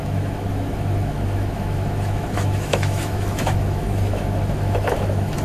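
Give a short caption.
Small exhaust fan motor running slowly on a reduced 0.4 µF run capacitor, giving a steady low electrical hum. A few sharp clicks and knocks cut in.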